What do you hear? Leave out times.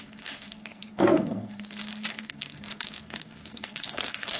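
Plastic shrink-wrap being cut and peeled off a deck of playing cards.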